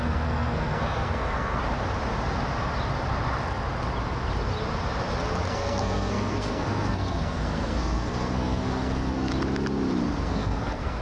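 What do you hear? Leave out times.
Steady road traffic noise.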